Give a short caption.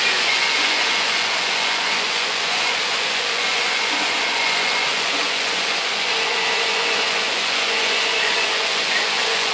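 O gauge model trains running on three-rail metal track: a steady rolling rumble and hiss with faint motor whine that comes and goes.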